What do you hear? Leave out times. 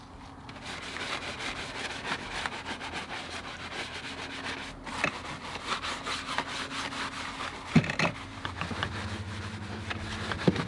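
Detailing brush scrubbing a foam-covered car engine bay: repeated scratchy rubbing strokes of the bristles over the plastic engine cover and parts.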